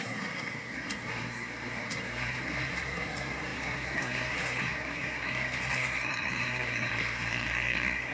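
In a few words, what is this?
diesel engine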